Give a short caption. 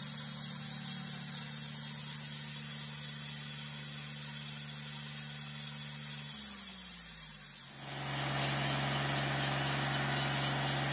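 Portable bandsaw mill's engine running at a steady speed while the blade saws through a large ash log.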